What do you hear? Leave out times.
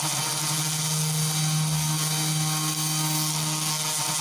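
CNC2418 router's spindle motor running steadily while a pointed engraving bit mills the copper off a PCB blank along the traces.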